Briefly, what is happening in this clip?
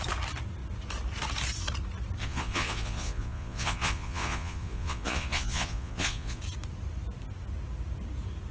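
Hands handling a cardboard box insert and plastic-wrapped filter pads: scattered rustles, crinkles and light clicks in irregular clusters, over a steady low hum.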